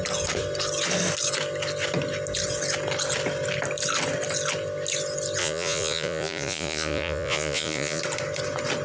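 Thick snowy frost inside a freezer crunching and crackling as a hand digs into and squeezes it: a quick, uneven run of small crisp crunches over a steady low hum.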